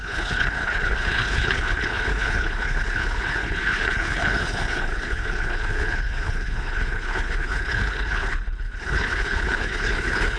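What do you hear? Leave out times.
Go-kart engine running hard under way, heard from on board the kart.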